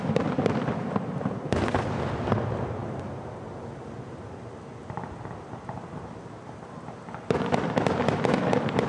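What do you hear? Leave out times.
Distant fireworks display.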